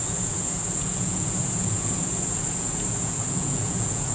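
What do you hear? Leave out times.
Steady chorus of insects singing, a continuous high-pitched trill that never breaks, with a low steady rumble underneath.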